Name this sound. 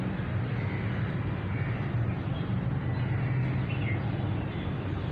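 ambient noise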